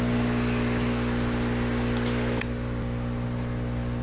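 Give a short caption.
Steady buzzing hum of the hydroponic system's electric pumps, an aquarium-style air pump and a water pump run full time.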